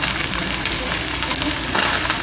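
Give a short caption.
Slices of Spam frying in a nonstick pan: a steady sizzle with scattered sharp pops of spitting fat.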